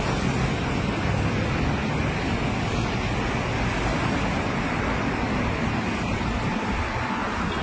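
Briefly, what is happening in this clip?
Steady roadway traffic noise.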